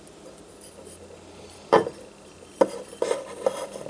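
Handling noise from a fly reel spool as the backing knot is pulled tight around the arbor: two sharp knocks about two and three seconds in, then light clicking and rubbing of line and fingers on the spool.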